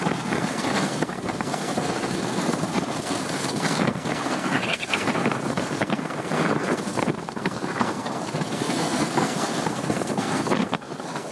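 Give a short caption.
Wind rushing over the microphone and a snowboard sliding and scraping over packed snow on a fast downhill run, a steady loud rush that swells and dips.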